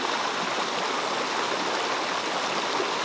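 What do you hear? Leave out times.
Steady rush of a flowing stream, an even wash of water noise.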